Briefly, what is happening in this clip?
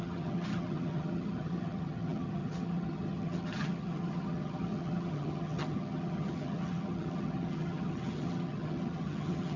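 Steady machine drone with a strong low hum, kitchen equipment running in a food truck. A few light clicks and taps break through it now and then as the griddle top is wiped down with a rag.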